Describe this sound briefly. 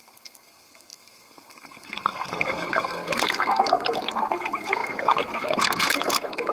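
Scuba diver breathing through a regulator underwater, about two breath cycles. Each has a short high hiss on the inhale.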